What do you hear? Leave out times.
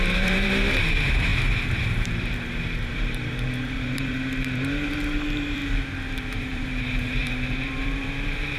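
Arctic Cat snowmobile engine running at trail speed, its note rising and easing with the throttle.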